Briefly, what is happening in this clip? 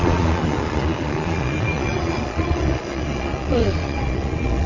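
A commuter train passing along the tracks.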